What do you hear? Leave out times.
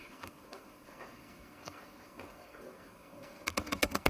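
Keystrokes on a computer keyboard as a digit and Enter are typed again and again.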